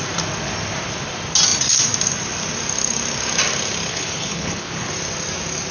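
A ruler set down on a desk: a brief rattling clatter about a second in, then a single click a little later, over a steady background noise.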